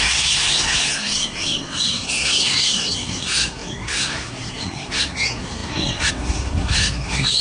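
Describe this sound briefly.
A flock of rainbow lorikeets calling over one another.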